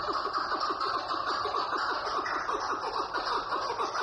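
Chukar partridge calling: a steady rapid run of short chuck notes, about six or seven a second.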